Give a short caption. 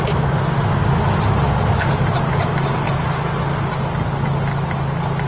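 A swab rubbing and scratching against the read/write head of a Commodore 1541C floppy drive during head cleaning, in a run of small scrapes and ticks. The heads are suspected of being dirty because the drive will not read disks. A low steady hum runs underneath.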